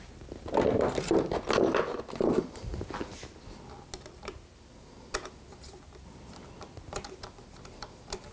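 Workbench handling noise: a screwdriver and a plastic point motor knocked and set down on the wooden baseboard, a close cluster of knocks and clatter about half a second in, then a few light clicks.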